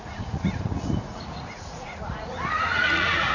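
A horse whinnies once: a drawn-out, high call that starts about two seconds in and lasts over a second.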